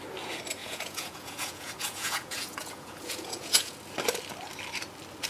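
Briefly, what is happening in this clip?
Foam packing peanuts being pulled out of a plastic coin tube by a cotton-gloved hand.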